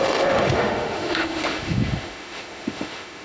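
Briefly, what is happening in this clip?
Clicks and knocks from handling the unplugged vacuum cleaner and its cord, with no motor running.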